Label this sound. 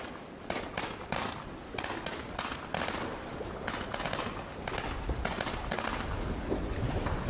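fireworks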